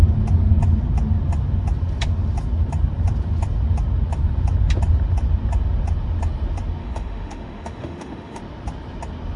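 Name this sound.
car interior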